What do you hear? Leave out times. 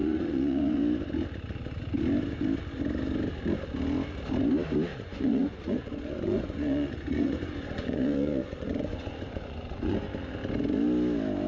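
Off-road dirt bike engine running under load, its revs rising and falling.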